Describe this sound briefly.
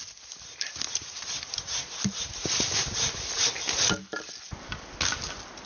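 Axe splitting firewood.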